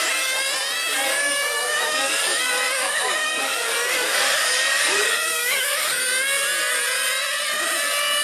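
Several 1/8-scale 4x4 nitro off-road buggies racing, their small two-stroke glow engines giving high, overlapping whines that rise and fall constantly as they rev up and back off through the corners.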